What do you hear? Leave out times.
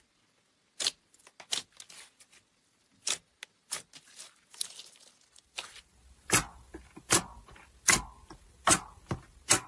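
Hands kneading and pressing slime, making sticky clicks and pops.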